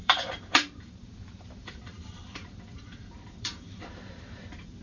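Metal clinks as the lids are fitted onto a metal percolator coffee pot: two sharp, ringing clinks close together about half a second in, lighter taps after, and one more clink a little past the middle. A steady low hum runs underneath.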